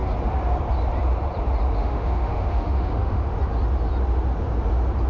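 Loud, steady rumble and rushing noise of a vehicle in motion, with a heavy low rumble throughout; it cuts off suddenly at the end.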